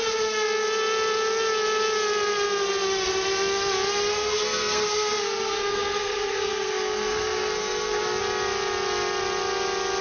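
Whine of a mini FPV quadcopter's four Emax MT1806 brushless motors spinning 5x3 props, heard from the onboard camera. The pitch wavers and dips briefly about three and a half seconds in and again near the end.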